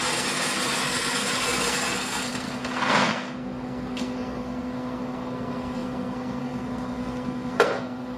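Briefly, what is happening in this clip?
Wood pellets poured from a bucket into the hopper of a Pit Boss vertical pellet smoker.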